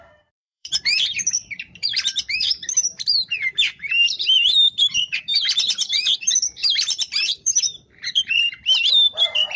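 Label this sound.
magpie-robin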